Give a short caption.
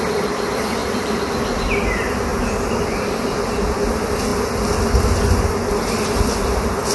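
Steady hum of a honeybee swarm flying around the hive as it is shaken from a branch into the box.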